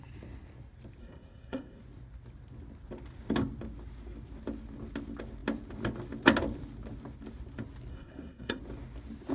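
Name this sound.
tool handling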